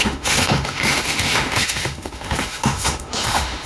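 Clear plastic cash-binder pockets and polymer banknotes rustling and crinkling as they are handled, with scattered light clicks.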